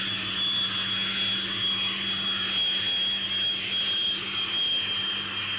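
Folland Gnat's jet engine whining steadily as the fighter rolls out on landing with its brake parachute deployed. The high whine sinks slightly and cuts off abruptly near the end.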